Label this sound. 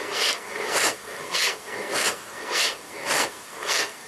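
breathing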